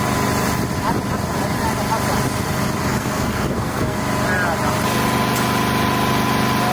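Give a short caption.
A steady mechanical hum, unchanging in level, with faint voices of people in the background.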